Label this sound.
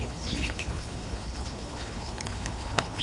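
dove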